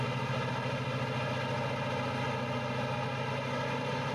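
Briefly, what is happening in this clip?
Diesel locomotive engine running hard under steady power, loud and continuous.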